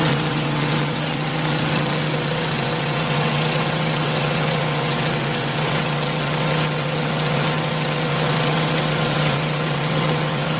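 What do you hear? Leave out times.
Engine of a Hud-Son Oscar 36 portable bandsaw mill running steadily.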